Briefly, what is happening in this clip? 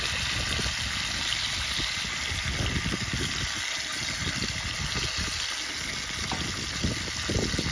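Crappie fillets frying in hot butter in a cast-iron skillet, giving a steady sizzle, with an uneven low rumble underneath.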